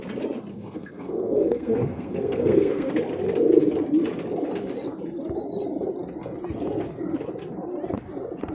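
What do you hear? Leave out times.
Many domestic high-flyer pigeons cooing at once, an overlapping, continuous chorus.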